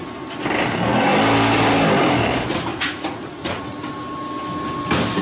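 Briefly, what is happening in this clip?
Automatic fly ash brick making machine cycling.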